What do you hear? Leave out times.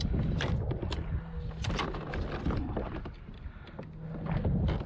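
Repeated clicks and knocks as a caught rockfish in lip grips and fishing gear are handled aboard a plastic fishing kayak, over a low rumble of wind and water against the hull.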